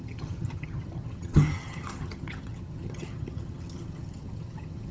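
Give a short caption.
Two people chewing dry Popeye's biscuits with no water, slow, effortful mouth sounds and small wet clicks.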